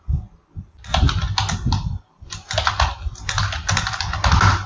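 Typing on a computer keyboard: a lone click, then three quick runs of keystrokes with short pauses between them.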